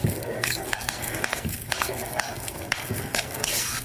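Hands squishing and kneading a ricotta cheese and herb filling in a bowl, with irregular small clicks and knocks against the bowl, over a faint low hum.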